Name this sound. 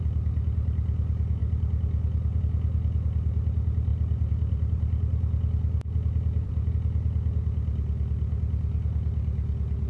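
truck engine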